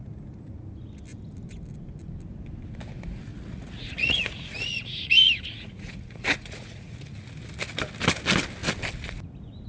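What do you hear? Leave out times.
Black storks scuffling on their stick nest.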